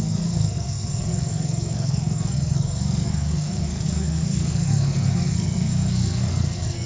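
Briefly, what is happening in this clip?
Steady high-pitched drone of insects in the forest, with a low, uneven rumble underneath throughout, like a distant engine.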